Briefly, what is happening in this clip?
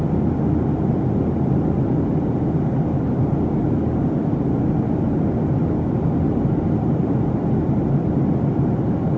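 Steady drone of a Boeing 737's jet engines and rushing airflow, heard from a window seat inside the cabin in flight.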